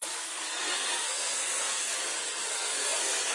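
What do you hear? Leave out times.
Model steam locomotive's electric motor and wheels running on model railway track laid on a bare hardboard base.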